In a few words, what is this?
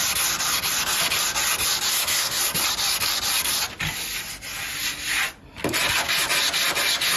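sandpaper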